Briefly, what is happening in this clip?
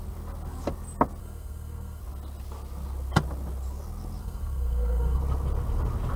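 Vauxhall Astra Mk3 driving along a rutted dirt track, heard from inside the cabin: a low engine and road drone that rises and falls, with a couple of sharp knocks as the car goes over the bumps.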